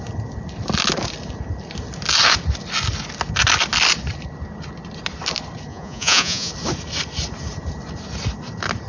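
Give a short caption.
Stretchy patterned leg wrap crackling and tearing in irregular bursts as it is pulled off the roll and wound tight around a sheep's leg.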